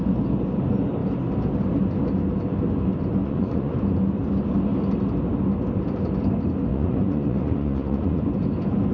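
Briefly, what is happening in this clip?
Cabin noise of a Tobu 100-series Spacia limited express train running at speed: a steady rumble with a faint, even hum.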